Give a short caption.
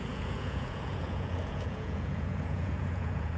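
Road traffic going round a roundabout at low speed: the engines of cars, pickups and trucks, including a semi tractor, running steadily with tyre noise on the pavement.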